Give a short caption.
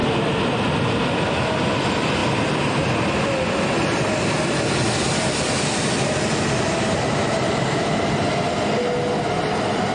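E6-series Komachi Shinkansen train pulling out of the station and gathering speed. A steady rush of running noise carries a whine that rises slowly in pitch as it accelerates.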